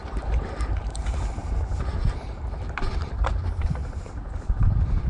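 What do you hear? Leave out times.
Low steady rumble of a small boat on the water, with scattered light clicks and knocks.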